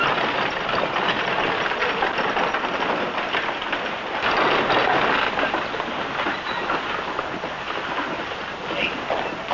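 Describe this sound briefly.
A horse-drawn wagon rattling along a dirt street, with hoofbeats and faint voices, on a noisy old film soundtrack.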